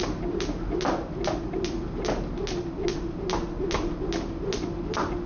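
Skipping rope slapping a concrete floor with each turn as a man jumps, a steady rhythm of sharp slaps about two and a half a second.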